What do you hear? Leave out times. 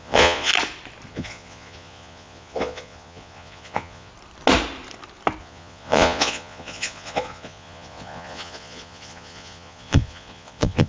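Hatchet splitting dry wood into kindling: a dozen or so sharp chopping strikes at irregular intervals, with lighter knocks of split pieces between them.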